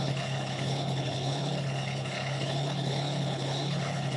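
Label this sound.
motor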